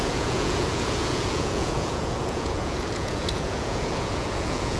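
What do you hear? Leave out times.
Rough surf breaking and washing over shore rocks, with wind buffeting the microphone: a steady, loud rush of noise.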